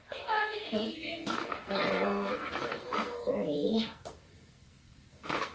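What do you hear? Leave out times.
A child talking indistinctly.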